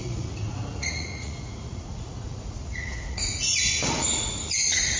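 Sneakers squeaking on a badminton court floor during a rally, with short high squeaks throughout. Two sharp racket hits on the shuttlecock come in the last second and a half.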